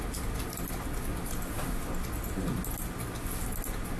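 Scattered clicks from a computer keyboard and mouse, a few of them close together near the end, over a steady low hum.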